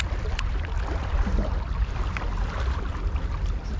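Wind buffeting the microphone with sea water washing over shoreline rocks, a steady low rumble and hiss, broken by a few short sharp clicks near the start and once around the middle.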